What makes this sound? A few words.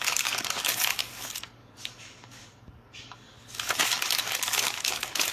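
plastic bag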